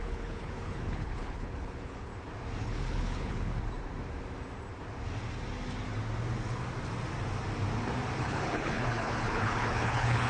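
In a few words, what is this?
rumble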